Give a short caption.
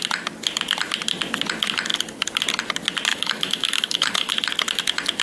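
Steady, fast typing on a gasket-mount 60% custom mechanical keyboard with lubed, filmed Konpeitou switches on a leaf-spring polycarbonate plate and double-shot ABS keycaps: a dense run of keystrokes.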